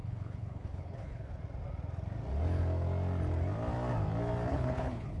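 Motorcycle engines running at low speed. About halfway in, a louder engine note rises and falls as a rider revs.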